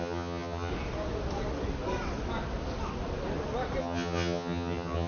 lisbon, jardim da estrela - park ambience
park ambience, nice summer evening.